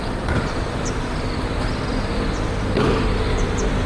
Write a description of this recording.
In front of the temple, Traffic sound, play basketball, Binaural recordings, Sony PCM D100+ Soundman OKM II